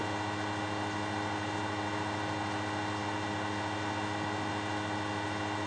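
Steady electrical mains hum with a buzzy edge, the background of the recording, with one brief faint tap shortly after the start.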